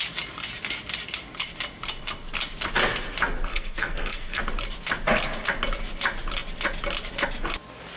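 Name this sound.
bottle jack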